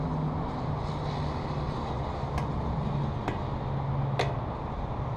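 Three sharp taps about a second apart, the last the loudest: a hammer striking an Allen wrench held as a punch to drive out a pad retaining pin on a Brembo brake caliper. A steady low hum runs underneath.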